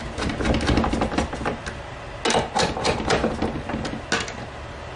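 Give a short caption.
Screws being driven into a turntable motor's metal cover plate with a screwdriver, with the plate handled by hand.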